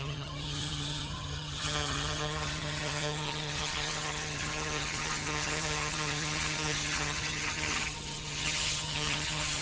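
Flite Wing 200 GPS RC helicopter's electric motor and rotor spooling up over the first second or two, then running at a steady whine as it lifts off and flies. Wind rumbles on the microphone.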